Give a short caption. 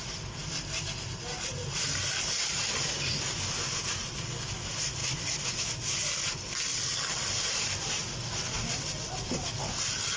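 Plastic bag crinkling and rustling in irregular bursts as gloved hands press and rub it over the paint.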